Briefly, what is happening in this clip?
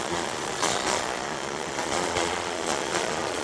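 A Z-class tram runs past on street track, its wheels rattling over the rails.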